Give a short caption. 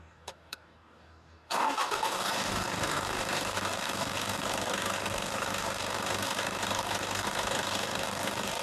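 Toyota Hilux 2KD-FTV 2.5-litre four-cylinder turbo diesel started: a short beep and a few faint clicks.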